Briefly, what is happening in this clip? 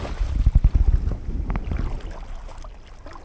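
Splashing and sloshing of shallow lake water around a carp being released back into the water.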